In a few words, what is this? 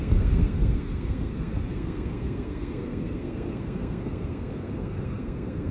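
wind and surf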